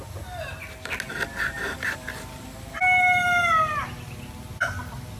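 A rooster crowing once about halfway through, a held call of about a second that drops in pitch at the end. A sharp click comes about half a second in.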